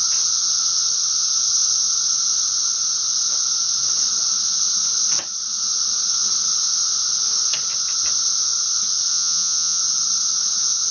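A steady, high-pitched insect chorus drones on without a break, with a second, lower steady tone beneath it and a few faint clicks, one with a brief dip about five and a half seconds in.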